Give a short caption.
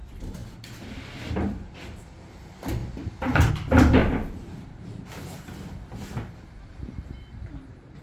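A series of dull thumps and knocks at irregular intervals.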